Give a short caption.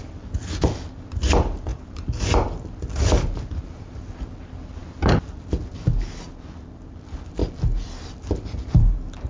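Kitchen knife cutting through onion onto a wooden cutting board: about a dozen separate, unevenly spaced knife strokes.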